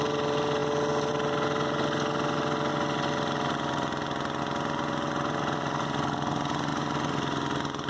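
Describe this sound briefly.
Engine-driven portable rice thresher running steadily while bundles of rice stalks are fed into its drum and the straw and chaff are blown out.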